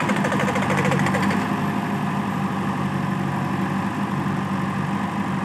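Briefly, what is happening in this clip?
Diesel engine of a JCB backhoe loader running steadily as it digs and loads soil into a tractor trolley, with the tractor's engine also running.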